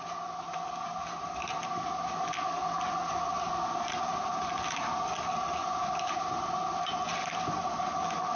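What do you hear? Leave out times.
A pointed pick teasing apart the wire braid shield of RG58 coax cable, making faint scratchy ticks at irregular intervals. A faint steady two-tone hum runs underneath.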